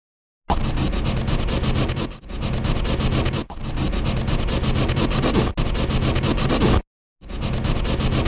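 Pen nib scratching across paper in quick strokes, in several stretches that cut off abruptly, with a short pause about seven seconds in.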